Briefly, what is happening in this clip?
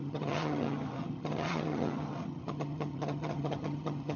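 A drag-racing underbone motorcycle engine running loud and being revved in quick throttle blips, each falling back in pitch.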